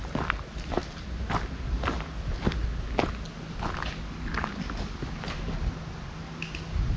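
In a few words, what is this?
footsteps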